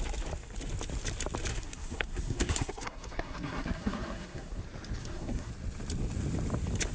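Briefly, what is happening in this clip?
Mountain bike descending a dirt singletrack: a steady low rumble of wind buffeting the microphone and tyres on dirt, with frequent sharp clicks and rattles from the bike over bumps.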